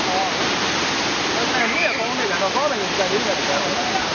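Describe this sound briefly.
Waterfall.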